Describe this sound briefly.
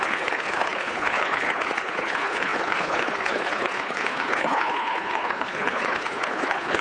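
Audience applauding steadily.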